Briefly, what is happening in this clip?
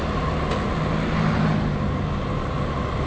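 Motorcycle engine running steadily on the move, heard through a helmet-mounted camera's microphone along with road noise.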